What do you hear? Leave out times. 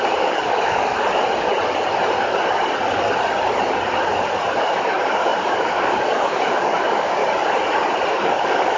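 Water pouring over a low dam's spillway and churning through the rapids below, a steady rushing noise that does not change.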